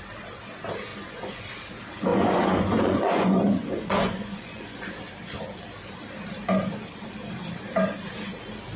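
Wooden spatula stirring and scraping rice in a frying pan, with a sharp knock against the pan about four seconds in and two lighter taps later.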